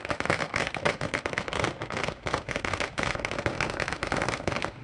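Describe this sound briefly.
A long string of firecrackers going off: dense, rapid, irregular cracks with no break.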